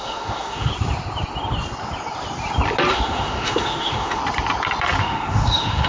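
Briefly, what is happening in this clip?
Fishing tackle being handled.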